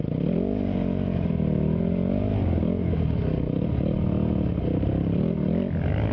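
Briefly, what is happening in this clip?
Off-road dirt bike engine heard from on board, its revs rising and falling over and over as the rider works the throttle along a rough trail.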